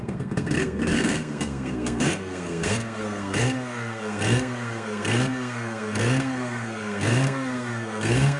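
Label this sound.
motorcycle engine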